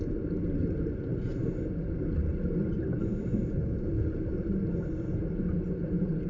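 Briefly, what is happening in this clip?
Underwater sound of a scuba diver breathing through a regulator.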